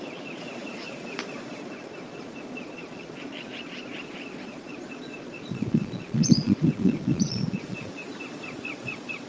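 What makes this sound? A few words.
river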